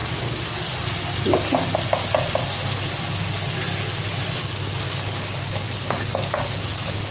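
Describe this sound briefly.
Spice masala sizzling as it fries in a non-stick kadai with butter melting into it, while a wooden spoon stirs and scrapes it round the pan.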